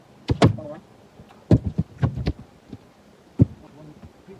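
A series of irregular sharp wooden knocks and thuds, about eight in under five seconds, as a person steps down off a sawn jarrah round and walks over bark and wood debris.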